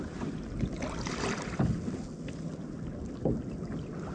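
Wind buffeting the microphone and choppy sea water against a fishing kayak's hull, with three short knocks.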